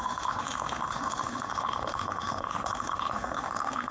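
Hot black coffee poured in a steady stream into a ceramic mug: a continuous splashing trickle of liquid.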